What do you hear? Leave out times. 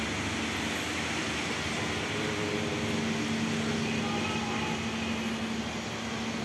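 A steady low engine hum over a continuous wash of outdoor traffic noise, with people talking in the background.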